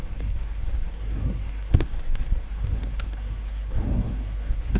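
Computer keyboard typing: scattered, irregular key clicks.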